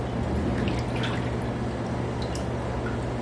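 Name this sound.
pot of water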